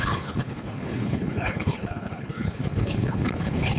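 Wind buffeting the microphone on a speedboat running at speed, with the boat's engine and water noise underneath. Short, high voice calls cut through a few times.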